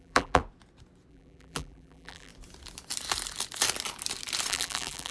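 A few sharp clicks, then a foil trading-card pack wrapper torn open and crinkled by hand from about three seconds in.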